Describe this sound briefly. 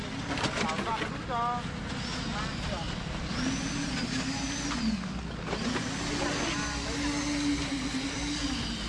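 Motorised drum concrete mixer's engine running steadily.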